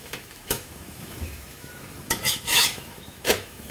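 Metal spatula knocking and scraping on a flat iron tava while a puran poli is pressed and roasted, over a faint sizzle: one sharp knock about half a second in, a cluster of scrapes near three seconds, and another knock just after.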